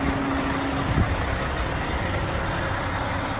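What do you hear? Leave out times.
Scania R580 truck tractor's V8 diesel engine running at low revs as the truck moves slowly.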